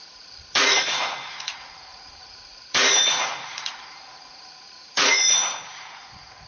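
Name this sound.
revolver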